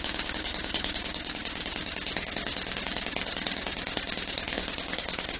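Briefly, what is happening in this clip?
Webster miniature petrol engine with magneto ignition running steadily, firing in rapid, even, sharp beats.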